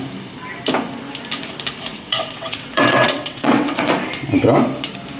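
Mustard seeds, cumin and dried red chillies frying in hot oil in a nonstick pan for a tempering, sizzling steadily with scattered sharp crackles.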